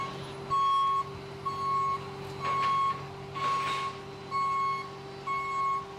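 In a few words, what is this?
backup alarm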